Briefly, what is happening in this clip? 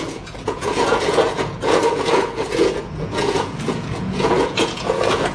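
Fila Brasileiro and Rottweiler eating dry kibble from aluminium bowls: fast, irregular crunching and lapping, with the metal bowls knocking and scraping on the concrete floor.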